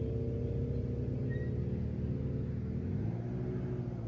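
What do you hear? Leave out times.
Rally car engines running steadily, with cars revving and pulling away hard several times; the loudest run-off.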